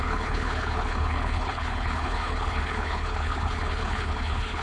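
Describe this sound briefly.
Ford F-750 truck engine idling steadily with a deep, even low hum.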